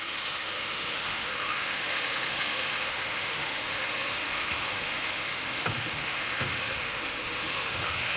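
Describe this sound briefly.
Diced vegan chicken frying in a pan on a gas burner.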